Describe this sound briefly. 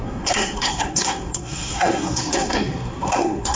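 Hand wrench clinking and clicking against metal while the exhaust pipe's bolts at the exhaust manifold are worked loose: scattered sharp metallic clicks at an uneven pace, some with a brief ring.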